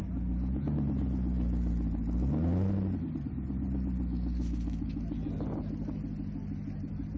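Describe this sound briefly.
Chevrolet Corvette C6 V8 idling with a steady burble.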